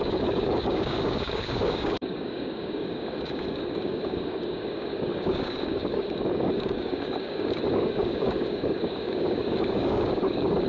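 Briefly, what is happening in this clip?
Hurricane wind and driving rain buffeting a trail camera's microphone: a loud, steady rushing noise.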